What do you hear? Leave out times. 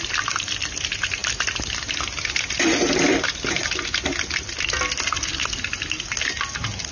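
Chicken feet deep-frying in hot oil in an iron kadai: a steady crackling sizzle, with a few louder knocks.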